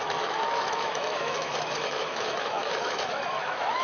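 Demolition derby din: motorhome engines running amid steady crowd noise, with a patch of rapid rattling clatter near the middle and a few shouts from the stands.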